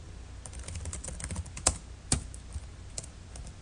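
Computer keyboard typing: a run of quick keystrokes, with a few sharper key strikes about two seconds in and near the end.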